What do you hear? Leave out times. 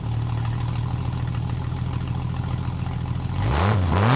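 1992 Jeep Cherokee XJ's 4.0-litre straight-six running with no muffler at all.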